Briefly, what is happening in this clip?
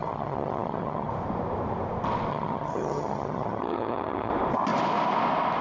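Racquetball being hit by racquets and smacking off the walls and floor of an enclosed court.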